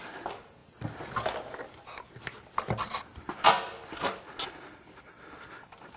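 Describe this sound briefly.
Scattered light clicks, knocks and rustles of hands working on top of a wooden sauna roof, handling and plugging together heater wire plugs, with a few louder knocks here and there.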